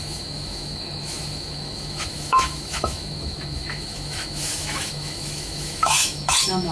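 Steady high-pitched insect trill, with a few sharp knocks; two louder clattering knocks come near the end.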